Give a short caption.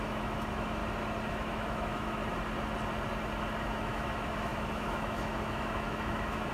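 Steady airliner cabin noise inside a Boeing 717-200 on the ground: an even rush of engine and air noise with a constant low hum, unchanging throughout.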